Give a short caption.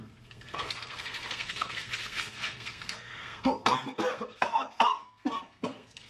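A man coughing and gasping after gulping a spicy raw ginger juice shot, the ginger burning his throat.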